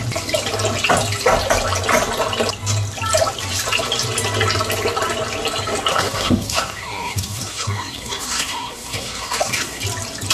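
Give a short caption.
Kitchen tap running into a stainless steel sink while dishes and utensils are rinsed under it, with scattered clinks and knocks of the items.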